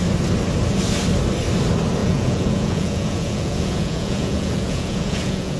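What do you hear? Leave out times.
Car cabin noise while driving on a wet road: a steady low engine drone with tyre and road hiss.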